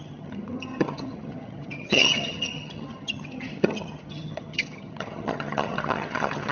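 Tennis rally on a hard court: sharp racket hits on the ball and bounces, a second or more apart, the loudest about two seconds in. Crowd noise rises near the end as the point finishes.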